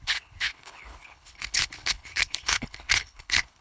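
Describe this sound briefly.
Seasoning being sprinkled and worked onto thick raw steaks on a cutting board.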